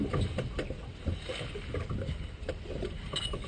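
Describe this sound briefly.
Noise aboard a small boat at sea: water moving against the hull and wind, with scattered knocks from handling on deck.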